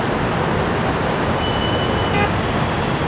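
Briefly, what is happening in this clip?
Steady city road traffic noise, a low even rumble of many cars and buses.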